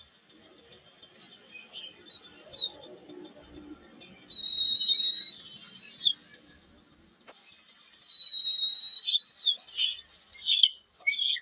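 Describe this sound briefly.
Eagle chicks calling in the nest: a series of high, thin whistled peeps that rise and fall in pitch.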